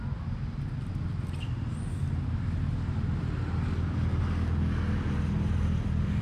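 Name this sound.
vehicle engine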